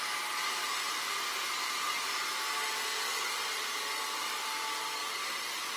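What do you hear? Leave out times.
A small Shop-Vac Micro vacuum is switched on.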